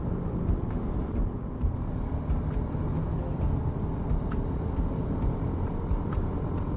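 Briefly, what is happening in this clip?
Steady wind rush over the microphone mixed with the drone of a BMW G 310 GS single-cylinder motorcycle engine cruising at road speed.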